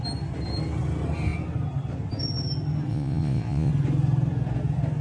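Street traffic: a motor vehicle engine running close by, a steady low drone that swells about four seconds in, with a few brief high squeaks over it.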